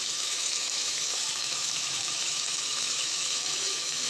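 Chopped onions and green chillies sizzling steadily in hot oil in an aluminium pressure cooker, freshly added for sautéing.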